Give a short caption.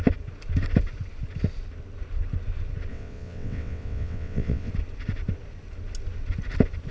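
Mountain bike ridden fast down a dirt forest singletrack: steady wind rumble on the microphone.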